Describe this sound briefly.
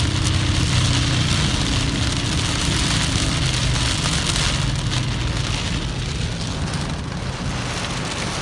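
Rain pelting a moving vehicle in a storm, over the low steady hum of the engine and road noise.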